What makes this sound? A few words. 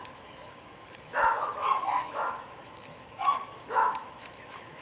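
dog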